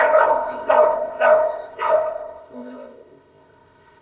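A dog barking repeatedly: about five loud barks in quick succession, then a few fainter ones before it stops just after three seconds in.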